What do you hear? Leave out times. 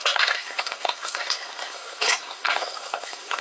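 Sharp clicks and scrapes of a screwdriver on the terminal screws of a NEMA 6-50 receptacle as the wires are tightened down.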